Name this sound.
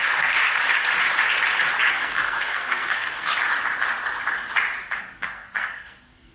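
applause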